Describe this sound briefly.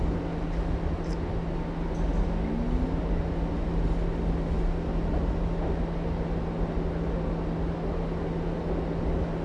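Inside an R62A subway car in motion: a steady rumble of wheels on track under a constant low hum.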